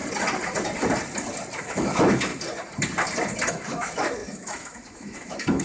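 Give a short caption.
Large hailstones, golf-ball to cricket-ball size, striking office windows at high speed, heard from inside the building: a dense, irregular clatter of hard knocks on the glass, quite a lot of noise.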